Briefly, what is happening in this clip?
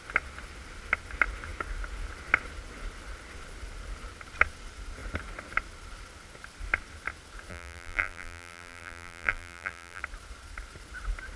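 Wind buffeting a helmet- or body-mounted GoPro while skiing down a groomed piste, a steady low rumble under the hiss and scrape of skis on the snow, with irregular sharp ticks throughout.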